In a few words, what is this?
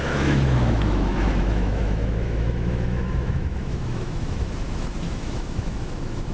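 motor vehicle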